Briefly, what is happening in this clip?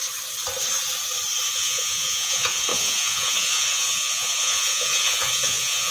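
Onion-tomato-garlic masala frying in oil in an aluminium pot, sizzling steadily while a wooden spatula scrapes and knocks against the pot as it is stirred. The masala is at the bhuno stage, its water cooked off and now frying in the oil.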